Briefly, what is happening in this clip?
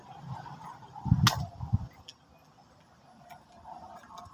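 Handling noise from a hand-held phone being moved about while walking: scattered light clicks.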